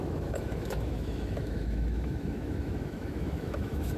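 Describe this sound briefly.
Off-road vehicle driving over rough grassy ground, heard from inside the cab: a steady low rumble of engine and tyres with scattered knocks and rattles from the body jolting over bumps.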